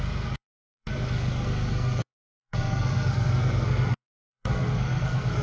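Double-stack container freight train rolling past: a steady low rumble of wheels on rail. The audio cuts out to total silence three times, each for about half a second.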